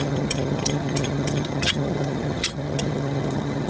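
Short metallic clicks and clinks as a suppressor is screwed onto the muzzle of a Barrett M99 .50-calibre rifle, the two sharpest about one and a half and two and a half seconds in, over a steady low hum.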